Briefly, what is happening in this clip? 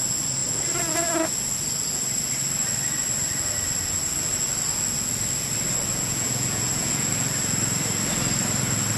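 Steady high-pitched insect chorus droning without a break.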